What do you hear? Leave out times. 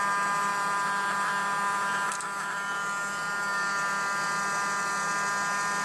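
Paladone PL-1020 USB desk vacuum running, passed over dust on a wooden board: its small fan motor gives a steady high whine over an airy hiss, dipping slightly in level a couple of times.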